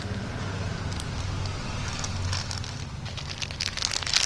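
Thin plastic food packet crinkling as it is handled, in a few crackly bursts about two seconds in and again near the end, the loudest at the very end. A low hum runs under the first half.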